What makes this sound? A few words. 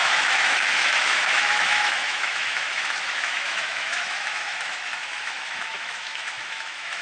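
audience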